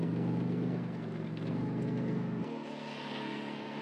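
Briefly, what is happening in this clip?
Type 90 tank driving on a dirt course.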